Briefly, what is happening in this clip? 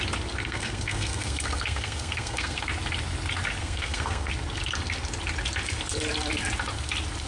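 Tofu slices deep-frying in hot oil: a steady crackling sizzle.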